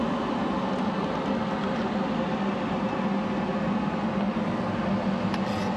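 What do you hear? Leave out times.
Steady whir of the International Space Station's cabin ventilation fans and equipment.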